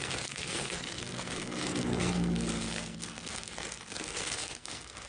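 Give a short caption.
Thin clear plastic gloves crinkling and rustling as they are handled and pulled onto the hands, with a faint low hum underneath.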